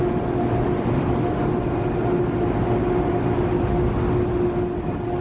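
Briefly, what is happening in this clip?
Amtrak Amfleet passenger coaches rolling slowly past an underground platform: a steady, loud rumble of the moving train with a constant droning hum under it.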